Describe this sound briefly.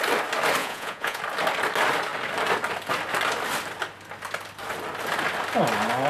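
Gift-wrapping paper rustling and crinkling in irregular bursts as a present is unwrapped by hand.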